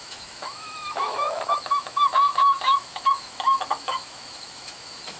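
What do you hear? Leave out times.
Hens squawking.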